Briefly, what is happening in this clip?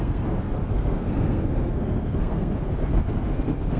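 Steady, heavy wind rush buffeting the microphone from riding a Yamaha R15 V3 motorcycle at about 75 km/h, with road and engine noise blended underneath.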